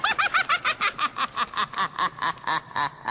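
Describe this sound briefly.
A long bout of cackling laughter.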